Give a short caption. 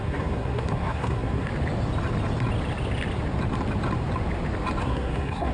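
Chipmunks shucking dried corn: faint, scattered clicks and knocks over a steady background hiss.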